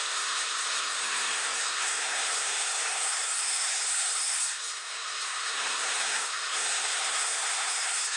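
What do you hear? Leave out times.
A turning tool scraping and cutting inside a spinning wooden cylinder on a wood lathe as it is hollowed out: a steady hissing, scraping cut that breaks off briefly several times as the tool comes away from the wood.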